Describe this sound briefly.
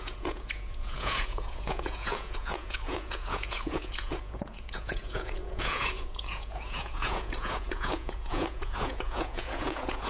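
Frozen passion fruit ice being bitten and chewed close to the microphone: a continuous run of many sharp, brittle crunches.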